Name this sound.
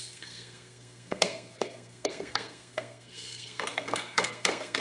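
cutlery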